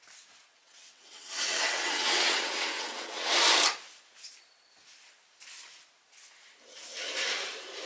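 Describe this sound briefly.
Household sounds of someone moving about a kitchen.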